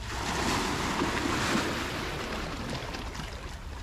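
Sea waves washing against a rock jetty, one swell of surf building over the first second or two and then easing off, with wind rumbling on the microphone underneath.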